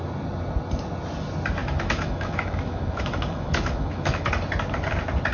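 Typing on a computer keyboard: irregular key clicks, sparse at first and quicker from about one and a half seconds in, over a steady low hum.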